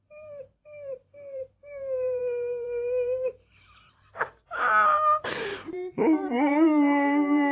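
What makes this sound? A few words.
dog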